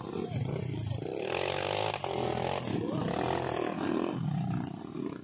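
Trail motorbike engines running and revving, the pitch rising and falling as the dirt bikes ride a muddy, rutted track.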